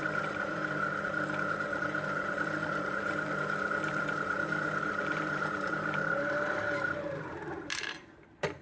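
Motorised HD14C heavy-duty line winder running steadily with a constant whine as it spools fishing line onto a spinning reel. It winds down and stops about six and a half seconds in, followed by a few sharp clicks.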